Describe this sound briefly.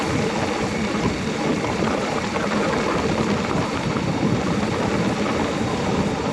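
Mountain bike rolling over a rough, dry chalk track: a steady rushing noise of tyres on the ground and air past the bike, with two sharp knocks along the way.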